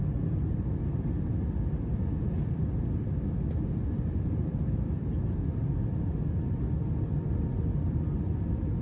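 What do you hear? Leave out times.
Steady cabin noise inside an Airbus A321-200 airliner: a loud, even low rumble of engines and airflow with a faint steady hum over it.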